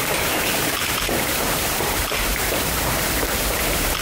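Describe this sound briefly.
A bicycle rolling toward the microphone over a wooden boardwalk.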